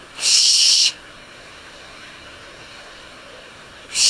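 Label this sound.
barn owl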